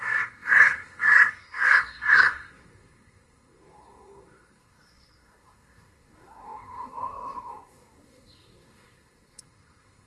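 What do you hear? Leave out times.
Cats meowing, with drawn-out, rising-and-falling meows and one longer wavering one, against a crow cawing. The crow's calls are louder and come in four runs of five or six rapid harsh caws.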